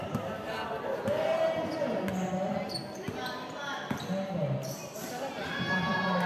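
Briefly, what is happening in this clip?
Basketball dribbled and bouncing on a painted concrete court, with voices talking and calling out almost throughout.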